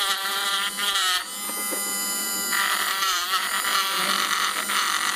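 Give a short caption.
Auxiliary mini-drill motor whining at high speed as its green abrasive point grinds a steel knife edge.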